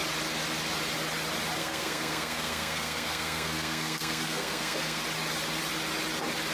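A steady low hum of several tones, like a room's ventilation, with a couple of faint thuds in the second half as punches and kicks land.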